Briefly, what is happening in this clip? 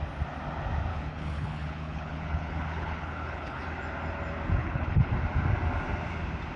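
A steady low mechanical hum with a few held low tones under a broad outdoor background hiss.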